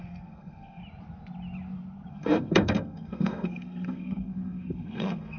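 Steady low hum of a bow-mounted electric trolling motor, with several sharp knocks and clicks of fishing tackle being handled in the boat, the loudest about two and a half seconds in and more near the end.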